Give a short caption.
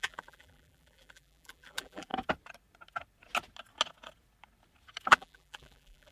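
Handling noises from an xTool rotary roller attachment being set up: scattered light clicks and taps of a small screwdriver and fingers on its metal frame and rollers.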